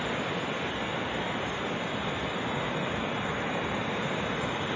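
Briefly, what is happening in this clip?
Ocean surf: a steady rushing of waves breaking along a sandy shore.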